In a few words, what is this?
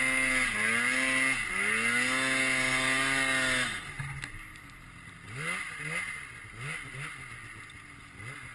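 snowmobile engine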